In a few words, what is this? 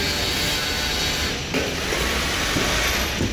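packaging machinery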